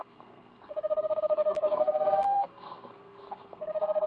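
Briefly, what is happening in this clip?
Eastern screech owl giving its long, even trill.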